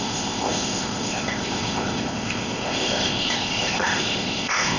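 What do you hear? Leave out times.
Pans and utensils being handled while a beef roast is readied for the oven: a few scattered clinks and knocks.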